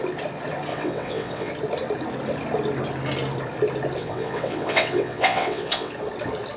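Sipping and swallowing from a stemmed drinking glass, with several short clicks and knocks, the sharpest near the end.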